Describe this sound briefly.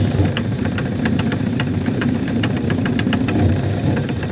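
Hitachi SF-160KJS top-loading washing machine's drive (motor, belt and clutch unit) running.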